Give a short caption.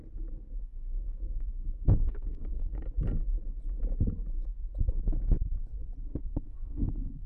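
Muffled underwater sound picked up by a camera in its waterproof housing.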